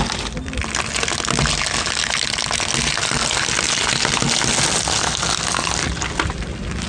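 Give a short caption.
A car tyre rolling over brittle objects and crushing them.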